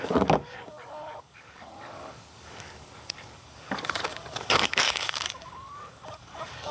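Cardboard box flaps and crumpled kraft packing paper being handled and rustled, loudest near the start and again for a second and a half about three and a half seconds in, with poultry calling in the background.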